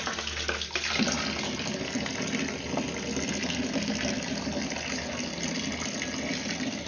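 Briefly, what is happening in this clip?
Water running steadily in a strong stream from the outlet of a homemade PVC pipe water filter, pouring and splashing into a glass.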